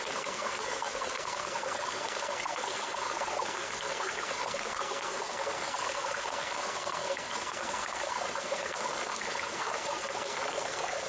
Mt Greylock, MA, USA - Trickling Stream
On a short hike around the Mt Greylock Summit, I stopped at a little brook and made this recording, using my trusty Olympus LS-10S